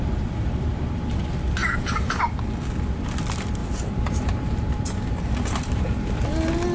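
Steady low rumble of a Renfe AVE high-speed train heard from inside the passenger carriage, with a toddler's brief squeals about one and a half seconds in and a few light clicks. Near the end a whine begins and rises slowly in pitch, as the train picks up speed.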